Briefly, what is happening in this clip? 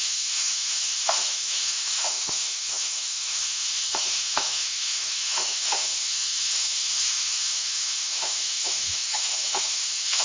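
Grated carrot and onion sizzling as they fry in a non-stick pan.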